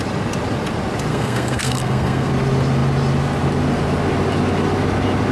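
Interior cab sound of a 1997 Chevrolet K1500 pickup's fuel-injected V8 on a test drive: a steady low engine drone with road noise. The drone firms up and gets a little louder about a second in. A few sharp clicks come in the first two seconds.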